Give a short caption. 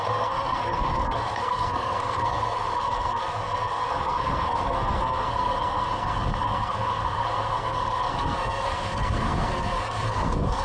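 Wind rushing and buffeting over the microphone of a camera on a racing bicycle at speed, over a steady whir from tyres and drivetrain.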